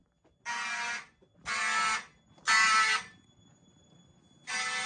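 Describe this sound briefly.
Several fire alarm mechanical horns sounding together with a harsh buzz, in the temporal-3 evacuation pattern.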